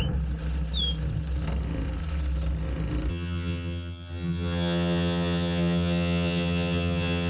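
Small motor scooter engine running under way with a low rumble. About halfway through, its note rises and turns clearer as the scooter accelerates.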